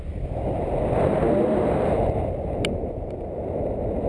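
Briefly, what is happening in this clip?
Wind rushing over the microphone of a camera on a tandem paraglider in flight.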